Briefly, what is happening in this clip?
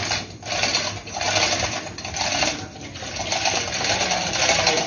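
Hand-pulled hoist on a truss tower, its line rattling through the block with a rapid run of clicks as it is hauled.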